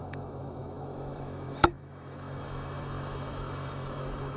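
Steady drone of a motorboat engine running on the river, with a single sharp click about one and a half seconds in.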